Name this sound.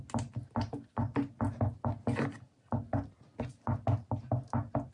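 wooden spatula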